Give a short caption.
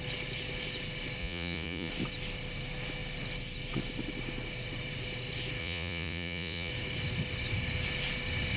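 A chorus of crickets and other insects.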